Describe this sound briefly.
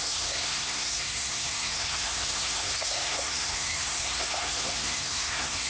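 Kitchen faucet spraying water onto raw rice in a plastic colander, rinsing it, with the water draining through into the sink.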